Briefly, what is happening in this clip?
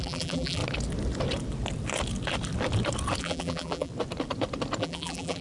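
Close-miked mukbang chewing of a fried, cheese-filled ball: a steady run of irregular wet mouth clicks and soft crunches.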